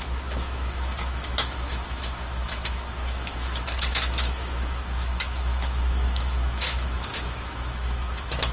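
Brass circuit-board standoffs clicking and tapping as they are picked from a pile and set down on a drilled mounting panel: light, irregular clicks over a steady low hum.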